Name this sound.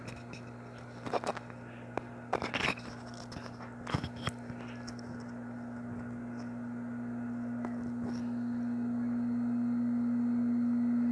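hum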